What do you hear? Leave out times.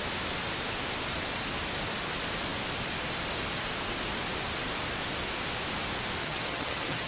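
Loud, steady static hiss, unchanging throughout, with no engine beat, pitch or separate event standing out of it.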